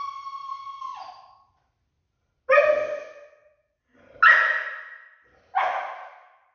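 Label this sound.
dog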